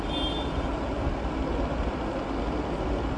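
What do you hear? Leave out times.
A steady low rumble of background noise, with a few soft knife taps on a plastic cutting board as a vegetable is diced.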